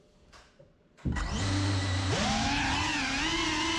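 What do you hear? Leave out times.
Brushless motors and propellers of a GEPRC CineLog35 cinewhoop FPV drone whining with a wavering pitch, heard from the drone's onboard camera.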